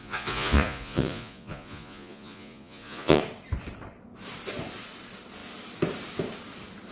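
Clear plastic bag crinkling and rustling as it is pulled off a plastic humidifier, with a few sharp knocks from handling the unit.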